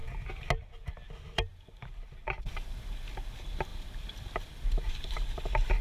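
Scattered sharp clicks and knocks of footsteps and shoes on rock and sand, the two loudest about a half and one and a half seconds in. A low wind rumble on the microphone grows stronger near the end.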